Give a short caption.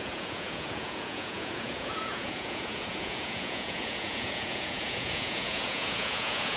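Waterfall pouring over a rock ledge.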